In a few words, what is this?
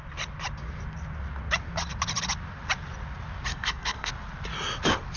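file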